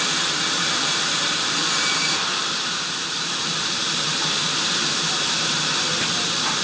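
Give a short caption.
Large vertical band saw in a sawmill running and ripping a log lengthwise.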